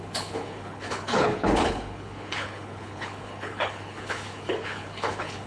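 Hotel room door swinging shut about one and a half seconds in with a dull double thud, followed by scattered light clicks and rustles, over a low steady hum.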